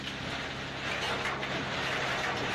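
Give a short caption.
Tub-type tree root and stump grinder running with a steady machine hum.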